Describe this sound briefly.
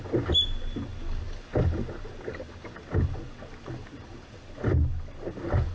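Venetian rowing boat under oar.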